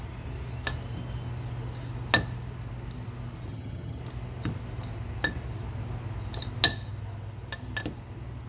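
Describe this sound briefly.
Scattered sharp clicks of long fingernails tapping a hard, smooth countertop as hands press and stretch a thin sheet of dough, about a dozen over the stretch, at uneven intervals. A steady low hum runs underneath.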